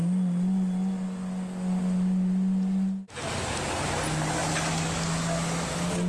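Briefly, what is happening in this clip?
Supercar engines in slow street traffic over several cut-together clips, among them a Lamborghini Aventador's V12 and a Ferrari 458 Italia's V8, running with a deep steady note that rises in pitch as a car pulls away.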